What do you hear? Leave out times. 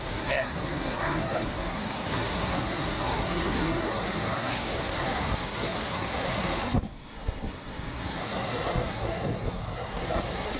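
Steady wind noise buffeting the microphone, with faint voices in the background.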